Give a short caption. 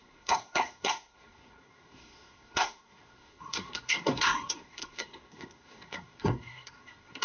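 Brake pads being tapped and pried out of a Toyota Sienna's brake caliper with a hand tool: irregular sharp metallic clicks and clinks, some ringing briefly, with short quiet gaps between.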